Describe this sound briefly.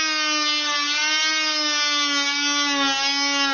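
Oscillating multi-tool with a bimetal blade running as it cuts through wood and nails inside a wall: a steady high whine whose pitch sags a few times under the cut.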